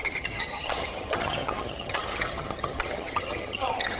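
Badminton rally: rackets striking the shuttlecock with sharp cracks at about one, one and a half, and two seconds in, with lighter clicks and taps between them over the hum of an indoor arena.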